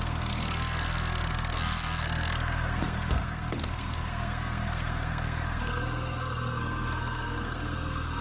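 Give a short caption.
Boat engine running steadily.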